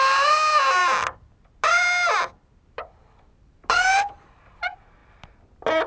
Krügerstraße, Mannheim, Deutschland - Favourite door C 1
Third of my three favourite doors. Creaky hinges of a large metal door recorded with two AKG C 411 contact microphones placed on different parts of the door near the hinges and a Sound Devices 702 Field recorder